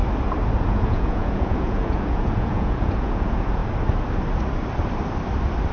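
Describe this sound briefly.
City street traffic: a steady rush of passing cars.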